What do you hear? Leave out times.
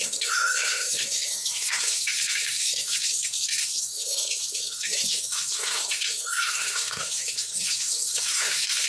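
Water spraying from a garden hose onto a calf's wet hide and splashing onto the wet floor: a steady hiss with many small splashes and drips.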